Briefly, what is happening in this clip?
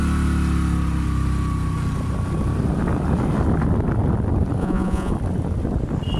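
Motorcycle engine running.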